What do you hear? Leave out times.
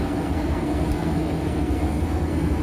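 Inside the saloon of a Scania L94UB Wright Solar single-deck bus: a steady engine drone with a low rumble, holding even throughout.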